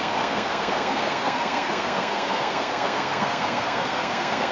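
A cold-water forest brook running over small rocky cascades: a steady, even rush of flowing water that drowns out other sounds.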